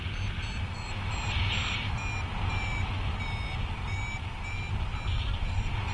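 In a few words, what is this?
variometer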